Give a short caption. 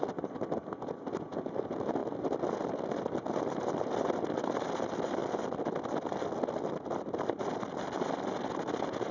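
Steady rush of wind over the microphone mixed with the engine of a rigid inflatable boat running at speed over open water, with a few brief knocks.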